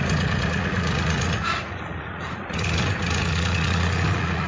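JCB 3DX backhoe loader's diesel engine running steadily as the backhoe digs, growing louder for about a second just past the three-second mark.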